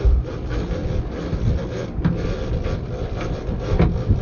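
Twin outboard engines running with the boat under way, under a steady rush of wind and water, with a few knocks about a second in, around two seconds in and near the end.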